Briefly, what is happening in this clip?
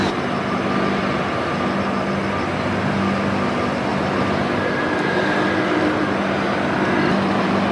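Steady low drone of a passing heavy-lift ship's diesel engine, with a constant low hum.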